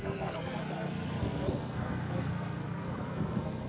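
A vehicle engine running with a steady low hum while people talk over it.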